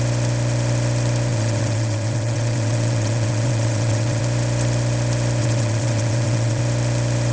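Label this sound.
electric hum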